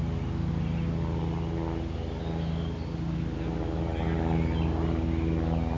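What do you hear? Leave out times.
An engine idling nearby with a low, steady hum that does not change in pitch. Faint short chirps sound higher up over it.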